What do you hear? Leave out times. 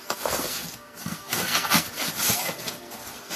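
Brown cardboard box being pulled open and handled: irregular rustling, scraping and small knocks of cardboard.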